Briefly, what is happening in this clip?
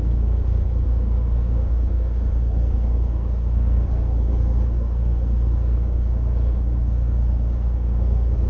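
Beechcraft G36 Bonanza's six-cylinder Continental IO-550 engine and propeller idling steadily, a constant low drone heard from inside the cockpit.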